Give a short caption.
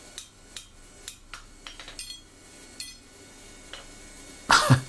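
A few faint, scattered light taps and clicks as a wooden mallet and tongs work a small heart-shaped iron scroll on the anvil horn: gentle corrective taps to true the bend.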